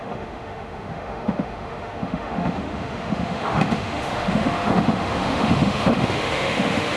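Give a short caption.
Two-car KiHa 47 diesel railcar passing.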